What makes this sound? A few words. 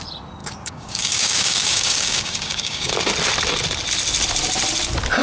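ambience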